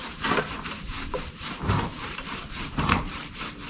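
Motorcycle wheel being scrubbed by hand, a run of uneven rubbing strokes about two a second.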